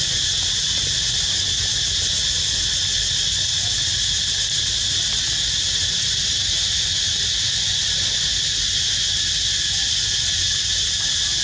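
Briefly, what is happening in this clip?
Steady chorus of insects, a high-pitched drone in several pitches that holds unchanged throughout, with a low rumble underneath.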